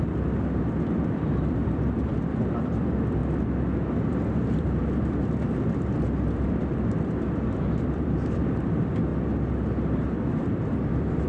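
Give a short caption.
Airbus A320 cabin noise in flight.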